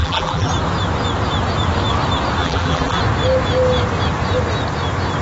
Soundscapes > Nature
a year river and village - river Meuse and village Bokhoven in 12 months VER 2
My audio presentation is about the village Bokhoven and the Meuse river presented in 12 months from January to December in 12 nature tracks. This is about a beautiful area, a part of the fragile wetland delta from the Netherlands, and is only 100 km from the North-Sea coast. Here is where I have made hundreds of recordings the past 15 years. What I hope and wish is that our grandchildren's grandchildren will still be able to enjoy this, in the flesh, but that is up to us. explanatory list Here is my audio document of all the seasons over many years of Bokhoven and its surroundings.